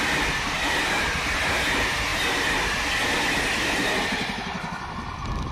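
Passenger coaches of a Moroccan electric-hauled train passing close at speed: a loud, steady roar of steel wheels on rail with a strong high rushing band. It drops off about four and a half seconds in as the last coach goes by and the train recedes.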